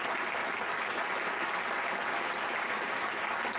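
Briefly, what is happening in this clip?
An audience applauding: many people clapping together in a dense, steady run that starts suddenly.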